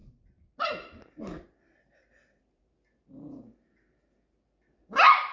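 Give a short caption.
Small puppy barking in short, sharp barks.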